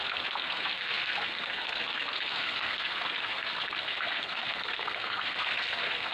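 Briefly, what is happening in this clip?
Garden pond waterfall: water spilling steadily from a spillway into the pond, with a small fountain bubbling, an even splashing trickle.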